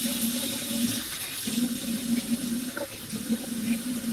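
Water from a bathroom tap running steadily into the basin while cupped hands splash it onto the face to rinse off face wash, with a few small splashes.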